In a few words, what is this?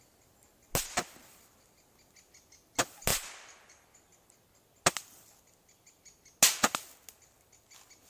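Roman candle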